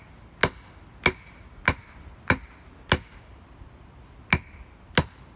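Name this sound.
hatchet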